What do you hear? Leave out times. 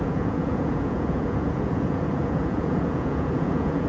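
Steady in-flight cabin noise of an Airbus A320: an even rumble of engines and airflow, strongest in the low range and unchanging throughout.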